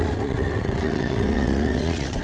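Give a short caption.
Quad bike engine running while being ridden.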